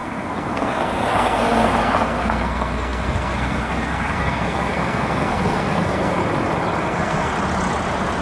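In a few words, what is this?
railcar engine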